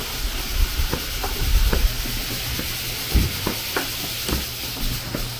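Scattered light taps and clicks over a faint steady hiss, with a few soft low thumps.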